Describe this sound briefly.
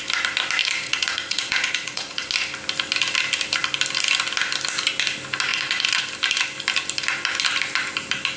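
Mustard seeds frying in hot coconut oil in a clay pot, sizzling and popping.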